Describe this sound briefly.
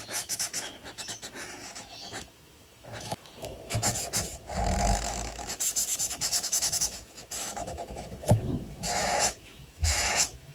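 Felt-tip marker scratching back and forth on paper while colouring in, faint.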